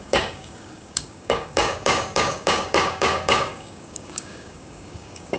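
Small hammer tapping the 2 mm rivet pin of a Victorinox 111 mm pocket knife resting on a metal anvil block, peening the pin over to set the rivet. About a dozen sharp taps, most in a steady run of about three a second, then two more near the end.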